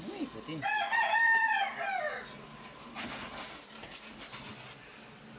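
A rooster crowing once: a single loud, drawn-out call starting about half a second in and lasting about a second and a half, rising and then falling in pitch. A few light clicks and a rattle follow.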